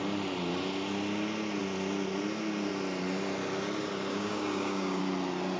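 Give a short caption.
Ford 9600 pulling tractor's diesel engine running hard under full load while it drags the sled, its note wavering up and down.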